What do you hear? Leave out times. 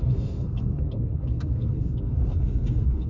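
Cabin sound of a Maruti Suzuki Baleno petrol hatchback on the move.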